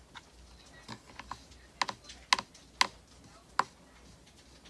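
About a dozen light, sharp clicks and taps at uneven intervals, the loudest coming between two and four seconds in.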